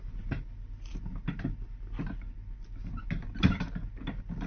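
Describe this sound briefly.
Flat-blade screwdriver levering the top piece off a worn leather shoe heel.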